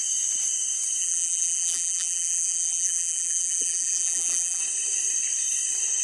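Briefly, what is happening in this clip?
Steady night chorus of crickets and other insects, several high trills layered together.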